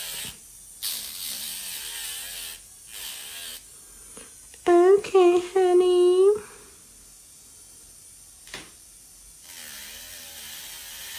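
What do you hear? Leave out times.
Electric nail drill spinning a sanding-disc bit against an acrylic nail, in several bursts of high grinding hiss as the nail is pressed on and lifted off, with the motor's whine wavering under the load.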